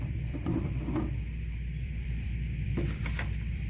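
Groceries being handled on a wooden kitchen counter: a few light knocks about a second in, then the crinkly rustle and clicks of a plastic-wrapped snack pack being picked up near the end, over a steady background hum.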